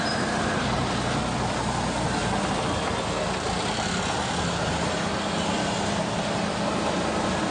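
Auto-rickshaw (tuk-tuk) engine running steadily as it drives, heard from inside the open-sided cab, under a constant hiss of wind and wet-road noise.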